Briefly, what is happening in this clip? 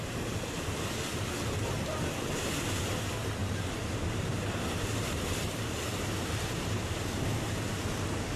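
Wind buffeting the microphone on a moving river boat, over water rushing past the hull and the boat's steady low engine hum.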